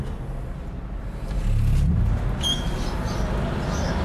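City street traffic: a steady low rumble, with a vehicle engine swelling louder about two seconds in, and a short high chirp just after.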